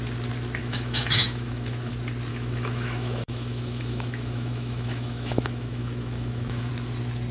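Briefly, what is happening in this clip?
Beaten egg shallow-frying in hot oil in a pan, sizzling steadily, with a few short scrapes and taps of a spatula against the pan.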